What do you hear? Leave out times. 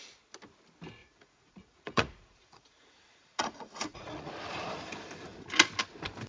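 Scattered clinks and knocks of dishes and camp gear being handled and put away.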